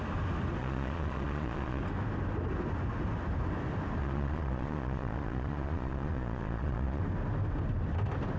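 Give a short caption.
Car driving along a road: a steady low engine hum over tyre and road noise.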